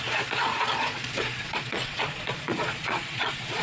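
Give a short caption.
Spatula scraping and knocking against a nonstick frying pan in quick, irregular strokes while the mixture of egg, chicken and grated squash sizzles as it fries.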